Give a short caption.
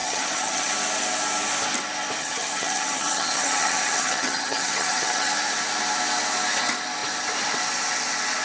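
E-liquid filling and capping machine running.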